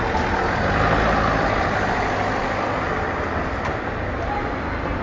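City street traffic: the steady rumble of motor vehicles running on the road close by, with an even wash of engine and tyre noise and no sudden sounds.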